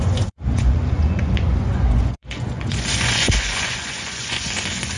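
Hot oil tempering of mustard seeds, urad dal and dry red chillies sizzling in a small iron pan, broken by two brief cuts. About three seconds in, curry leaves go into the oil and the sizzle grows much louder.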